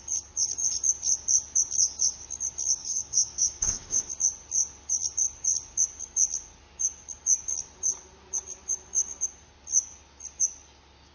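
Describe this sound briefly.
Black redstart nestlings begging in the nest.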